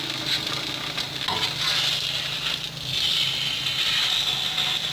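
Hot oil sizzling steadily as batter fries in a pan on a gas stove, with a sharp click about one and a half seconds in and a fainter one just before it.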